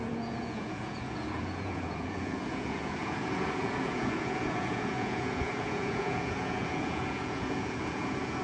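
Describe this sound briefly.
Steady mechanical running of a belt-driven farm machine, its pulleys and V-belts turning.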